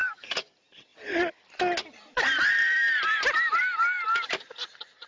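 A person's long, high-pitched, wavering shriek lasting about two seconds, starting about two seconds in, after a few short cries.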